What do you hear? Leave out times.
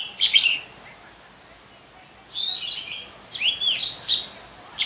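Oriental magpie-robin singing.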